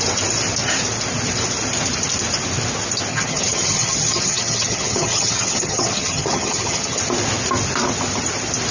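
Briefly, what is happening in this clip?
Chopped garlic sizzling in hot oil in a metal wok, the sizzle growing louder in steps.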